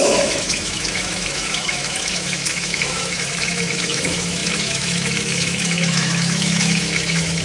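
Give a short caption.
Climbing perch frying in oil in a nonstick pan, giving a steady sizzle.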